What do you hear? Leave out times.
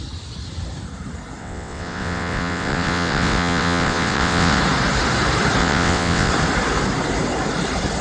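Seoul Metro Line 4 electric subway train arriving at a station.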